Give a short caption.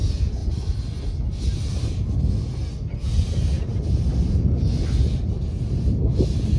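1925 Vulcan steam locomotive working slowly.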